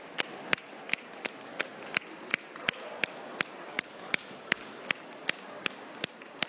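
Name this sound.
hand clapping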